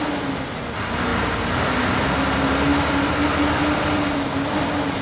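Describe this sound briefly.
Diesel bus engine running as heard inside the cab while driving slowly in traffic, its pitch rising and falling with the revs over steady road noise.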